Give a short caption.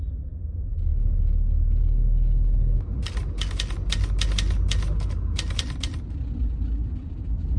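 Steady low rumble of a car cabin riding through traffic.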